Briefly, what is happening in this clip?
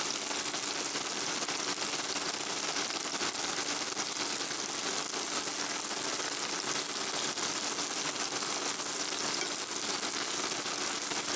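Asparagus spears frying in oil and butter in a nonstick skillet over medium-high heat: an even, steady sizzle.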